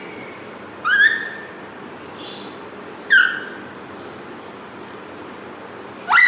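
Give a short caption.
Alexandrine parakeet giving short, sharp calls about a dozen times at irregular intervals.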